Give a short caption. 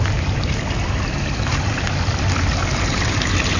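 Steady trickle of running water over a low rumble, with a few faint clicks.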